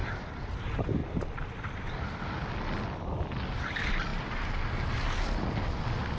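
Wind buffeting an action camera's microphone on a mountain bike descending a dirt trail at speed, over the steady rush of tyres on dirt and gravel. A few sharp knocks about a second in.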